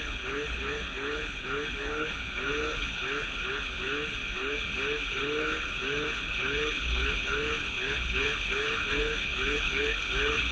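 Piaggio Zip's tuned 70cc two-stroke engine, with a handmade expansion-chamber exhaust, running hard under way, its pitch sweeping up and dropping back over and over, about twice a second, over a steady hiss.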